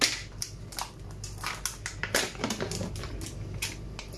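A plastic ricotta tub being opened by hand: the lid pulled off and the seal handled, giving a run of small crinkles and clicks.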